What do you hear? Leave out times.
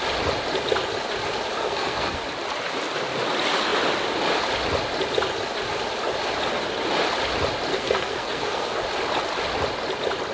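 Water swishing and gurgling along the hull of a sailing yacht moving slowly through a calm sea, a steady wash of noise with small splashes.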